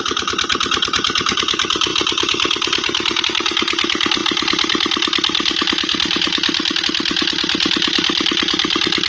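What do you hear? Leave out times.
Petter single-cylinder diesel engine running steadily with an even, rapid firing beat while it drives a tube-well water pump through a flat belt.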